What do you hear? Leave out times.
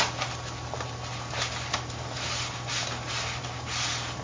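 Pot of water coming to the boil with spaghetti in it: faint scattered bubbling pops and ticks over a steady low hum.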